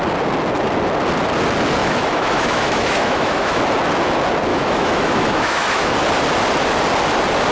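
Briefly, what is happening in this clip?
Loud wind buffeting the microphone of a paraglider pilot's camera in flight.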